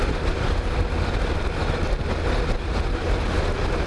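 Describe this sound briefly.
Kawasaki GTR1400's inline-four engine pulling away from a standstill.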